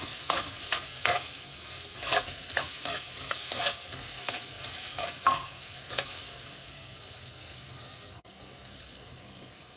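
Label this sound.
frying pan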